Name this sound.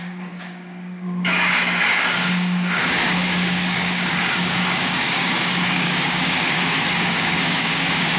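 car engine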